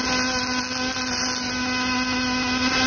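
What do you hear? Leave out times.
A small electric power tool running steadily with a high whine.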